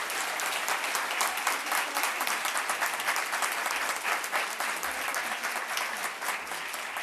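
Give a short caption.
Audience applauding.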